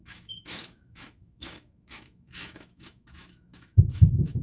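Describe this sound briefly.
Small plastic building bricks clicking and clattering against each other as a hand rummages and sorts through a loose pile of them on a mat, with a few dull thumps among the clicks.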